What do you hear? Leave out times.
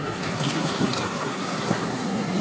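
Steady road and engine noise heard from inside a moving car.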